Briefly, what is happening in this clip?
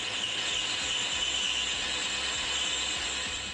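Metal lathe turning a brass bar: a steady, high-pitched whirring hiss of the spinning chuck and the tool cutting.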